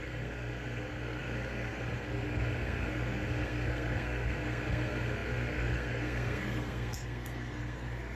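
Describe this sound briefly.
Static hiss from a 1978 Hitachi portable color TV with snow on its screen, over a steady low hum.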